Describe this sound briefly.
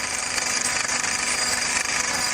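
Bruce SGV-200 hydraulic vibratory hammer running while driving a pile: a steady mechanical hum and rattle with several held tones, unchanging throughout.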